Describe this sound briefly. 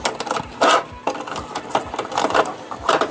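Mitre gauge of a Bosch PTS 10 table saw being handled on the aluminium table: slid along its slot and adjusted, giving irregular clicks, knocks and scraping.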